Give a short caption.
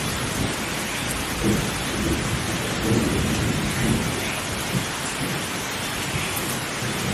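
Heavy rain falling steadily in a thunderstorm.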